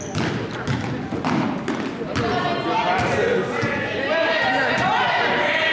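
Basketball being dribbled on a hardwood gym floor, a run of bounces about half a second apart through the first half. Spectators' voices rise in the reverberant gym in the second half.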